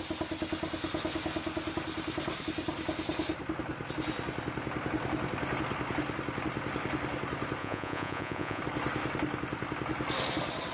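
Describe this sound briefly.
Stationary single-cylinder diesel engine running steadily with a fast even pulse, driving a circular saw that rips a coconut-palm trunk lengthwise.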